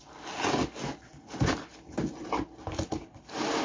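A shipping package being opened and its contents handled by hand: irregular scraping and rustling, with a sharp knock about one and a half seconds in.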